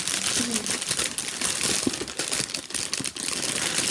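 Clear cellophane wrapping crinkling and crackling in an irregular stream as it is handled and pulled open, with one sharp tick about halfway through.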